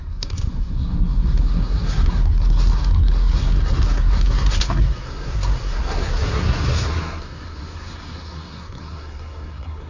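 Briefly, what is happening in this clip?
Hands rummaging in a plastic Igloo cooler, with a run of clatters and scrapes as bottled drinks are dug out.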